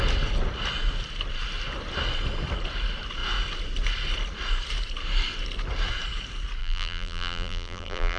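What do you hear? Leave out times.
Wind buffeting the microphone with a constant low rumble, over small waves lapping and sloshing against a stand-up paddleboard on choppy sea.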